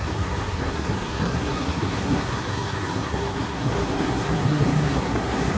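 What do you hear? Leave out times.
City road traffic heard from a moving car: a steady rumble of engines and tyres on the road.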